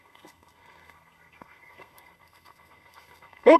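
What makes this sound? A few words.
dog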